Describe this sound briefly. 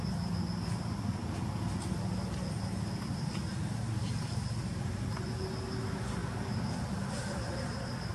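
Steady, high-pitched insect drone in the forest over a low rumble, with a few faint ticks.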